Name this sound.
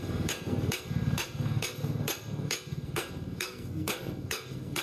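forging hammer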